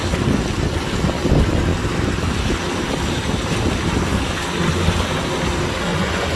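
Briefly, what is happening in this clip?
Kubota DC-105X combine harvester running steadily: a low engine hum under a broad rushing machinery noise.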